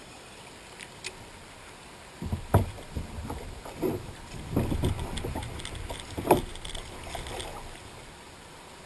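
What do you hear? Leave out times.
Water splashing and hollow thumps and knocks against a plastic kayak hull as a dog is hauled out of the water and scrambles aboard, in two rough, uneven bursts.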